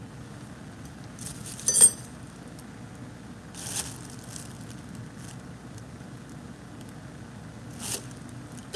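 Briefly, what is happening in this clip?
Sporadic kitchen handling sounds: a few brief clinks and knocks.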